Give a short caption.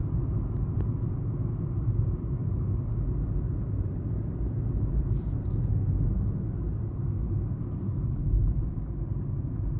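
Car driving, heard from inside the cabin: a steady low rumble of road and engine noise.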